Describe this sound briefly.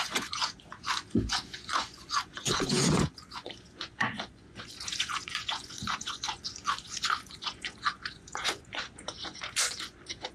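Close-miked eating: crisp crunching and chewing of raw green vegetables.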